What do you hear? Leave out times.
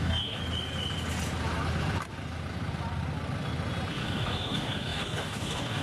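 Street traffic noise.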